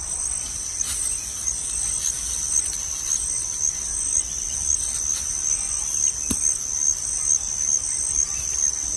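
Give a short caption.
Steady high-pitched insect chorus.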